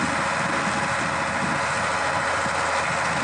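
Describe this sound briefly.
New Holland TS115 tractor's diesel engine running steadily as it pulls a power harrow through cultivated soil.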